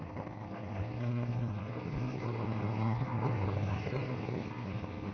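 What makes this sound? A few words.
snowmobile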